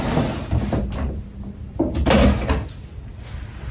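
A large cardboard box being handled and turned on a desk: a scraping rush lasting about a second, then a second, louder scrape about two seconds in.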